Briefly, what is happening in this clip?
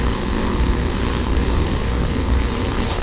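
Steady electrical mains hum with a buzzy edge in the microphone and sound-system feed, with no speech over it.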